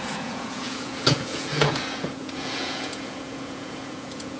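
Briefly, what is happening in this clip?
Dell desktop computer's cooling fans winding down from forced high speed.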